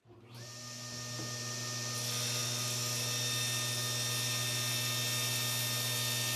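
Table saw starting up about half a second in, spinning up over a couple of seconds, then running steadily at speed with a hum, not yet cutting.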